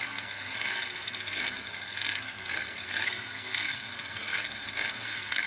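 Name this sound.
motorcycle engine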